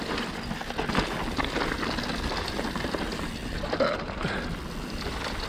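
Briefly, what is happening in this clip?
Mountain bike riding down a dirt trail: tyres rolling over rough ground and the bike rattling with frequent knocks over bumps, over a steady low wind rumble on the microphone.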